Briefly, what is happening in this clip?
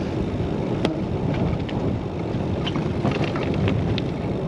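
Wind buffeting the microphone during a bicycle ride: a steady rumbling rush.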